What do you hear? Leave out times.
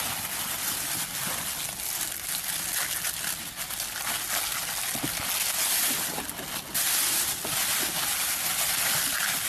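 Foil rescue blanket crinkling and rustling continuously as it is wrapped and tucked around a casualty on a litter.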